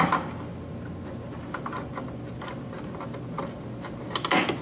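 Sharp clicks and taps of a wireless card and circuit board being handled and pressed into a metal access-point chassis: a couple of clicks near the start, a few faint ticks in the middle, and a loud cluster of clicks near the end.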